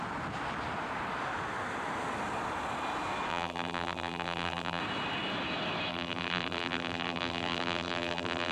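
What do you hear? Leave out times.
Boeing 777-300 airliner's twin jet engines on final approach, passing low overhead: a loud steady rush with whining tones that are strongest as it goes over, and a lower tone that drops in pitch as it passes.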